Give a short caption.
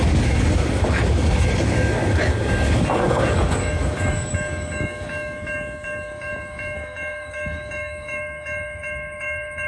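Coal hopper wagons of a freight train rolling past with a heavy low rumble and sharp wheel clicks.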